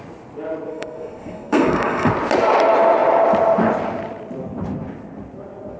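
A single sharp knock of a tennis ball on an indoor court, ringing in the hall, about halfway through. Indistinct voices carry through the hall around it.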